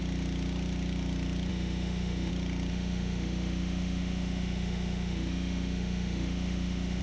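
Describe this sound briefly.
Honda GX160 single-cylinder four-stroke petrol engine running steadily under load, driving a WB30X water pump, with water rushing out of the discharge hose.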